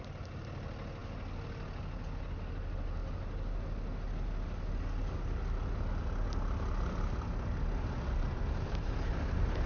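A diesel engine idling with a steady low rumble, growing gradually louder.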